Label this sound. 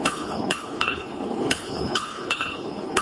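anvil hammering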